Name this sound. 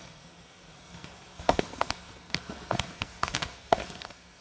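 clatter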